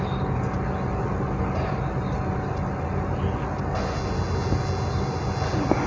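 Steady background noise with a low hum and no distinct events, picked up by the microphone while nobody speaks.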